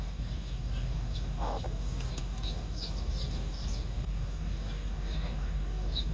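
Feral chicks peeping: many short, high chirps in quick succession, with one low cluck from the mother hen about one and a half seconds in. A steady low rumble runs underneath.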